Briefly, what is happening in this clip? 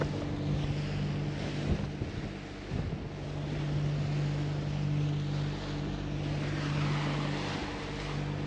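Motor yacht's engines running steadily underway, a low drone that swells and fades, with wind buffeting the microphone.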